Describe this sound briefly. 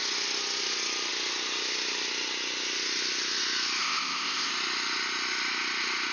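Honeywell 7500-watt portable generator running steadily on its stock muffler, heard from ten feet with the exhaust pipe pointed straight at the microphone; a phone meter reads it at about 85 dB.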